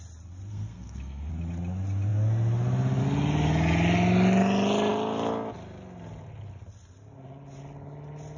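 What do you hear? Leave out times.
BMW E39 540i's 4.4-litre V8 running through hollowed-out catalytic converters with no resonators, accelerating hard.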